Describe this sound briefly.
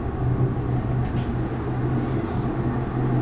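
Running noise inside a moving funicular car: a steady rumble of wheels on the rails under a constant low hum, with a few faint clicks, as the other car passes on the parallel track of the passing loop.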